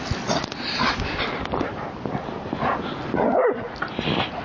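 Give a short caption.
Two dogs, a beagle and a black-and-white dog, playing in deep snow: scuffling and sniffing.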